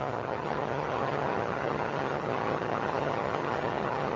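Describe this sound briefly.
Passenger train running along the track, heard close up from a moving coach: a steady rumble and rattle of wheels on rails mixed with rushing air.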